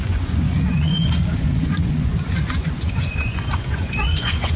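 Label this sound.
animal call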